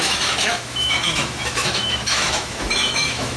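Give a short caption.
Working restaurant kitchen: a steady low hum, likely the range-hood exhaust fans, under scattered clinks and clatter of pots, pans and utensils, with a few short metallic rings.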